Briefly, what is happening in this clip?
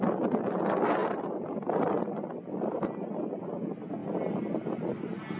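Wind buffeting the microphone in gusts that rise and fall throughout.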